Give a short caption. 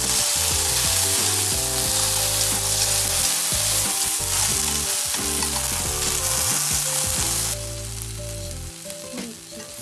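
Lotus root slices sizzling as they fry in a frying pan.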